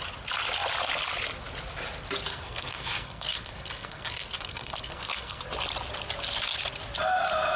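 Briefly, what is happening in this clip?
Vegetables being washed by hand in a metal bowl of water: irregular splashing, sloshing and trickling, with small clicks as pieces knock together.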